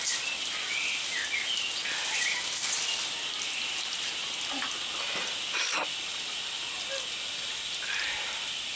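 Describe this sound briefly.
Flower-shaped toy lawn sprinkler spraying water with a steady hiss, broken by about four short louder bursts.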